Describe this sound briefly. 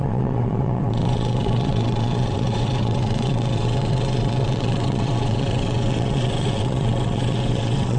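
End lap sander's motor humming steadily with the sandpaper disc spinning.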